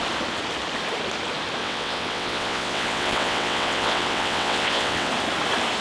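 Steady rush of river water pouring over a double weir, with a few faint clicks.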